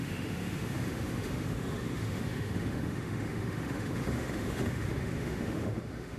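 Motorcycle running at riding speed, heard from the rider's seat, with the steady rush of the ride; it drops off about six seconds in.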